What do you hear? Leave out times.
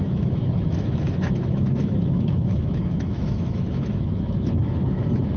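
Road traffic idling at a red light, heard from inside a car: a steady low engine rumble from the surrounding motorcycles and cars.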